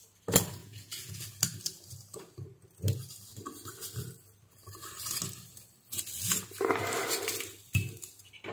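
Hands handling an opened steam iron's metal soleplate and its wiring: scattered light clicks and metallic clatter, with a longer stretch of rubbing and scraping a little past the middle.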